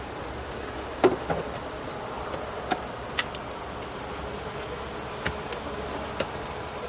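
Honeybees buzzing around an opened hive, a steady hum, broken by several sharp knocks and clicks as the hive's frames and cover are handled, the loudest about a second in.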